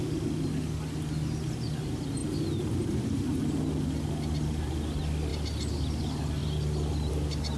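Steady low rumble of distant road traffic, with faint, short high bird chirps scattered over it, a few more of them near the end.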